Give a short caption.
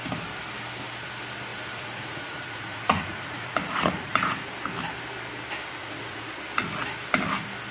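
Beef fillet escalope sizzling in a frying pan of bubbling brown stock and wine, a steady hiss. A utensil scrapes and knocks against the pan in scattered strokes.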